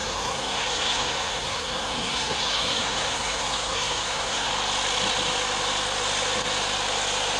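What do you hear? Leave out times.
FEVE metre-gauge diesel locomotive hauling a freight train, its engine running and growing steadily louder as it draws near.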